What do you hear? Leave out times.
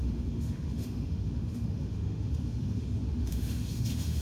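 Light rustling, scraping and clicks of a fabric strap being threaded through the buckle of a humeral fracture brace and pulled snug.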